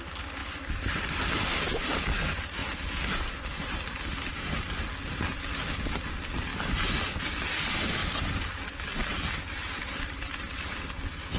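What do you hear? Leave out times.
Wind on the microphone, a low steady rumble.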